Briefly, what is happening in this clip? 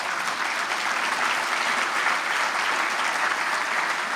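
Audience applauding.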